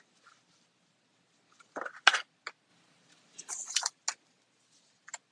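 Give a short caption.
Paper and cardstock being handled: short rustles, slides and light taps as pieces are moved and pressed down on a craft mat, coming in a few separate bursts.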